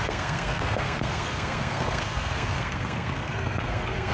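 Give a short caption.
Steady rain: an even hiss with scattered sharp ticks of drops hitting close by, over a low rumble.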